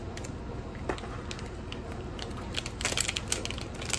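A plastic snack packet crinkling and crackling as it is handled and pulled open by hand, with the crackles thickest about two and a half seconds in.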